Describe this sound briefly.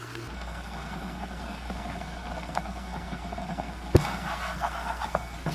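A spatula stirring and scraping thick oatmeal-and-egg porridge in a saucepan, with scattered sharp knocks against the pot over a steady low hum.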